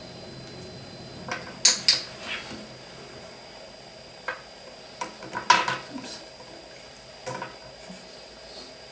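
Scattered sharp clicks and light clatters of small hard plastic figures being handled and set down on a wooden tabletop. The loudest is a pair of clicks about one and a half seconds in, with more clatter around the middle.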